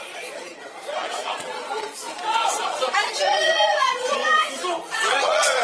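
Several voices calling out and chattering around a football pitch, with one loud, high-pitched call about three seconds in.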